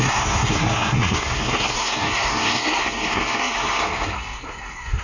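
Pumped water gushing out of a pipe outlet into an irrigation furrow, a steady rushing and splashing with wind rumbling on the microphone underneath. It grows fainter near the end.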